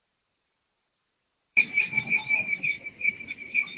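Dead silence for nearly two seconds while the call audio is cut for a sound check. Then the microphone comes back in abruptly, carrying a steady, high-pitched trilling tone over faint room noise.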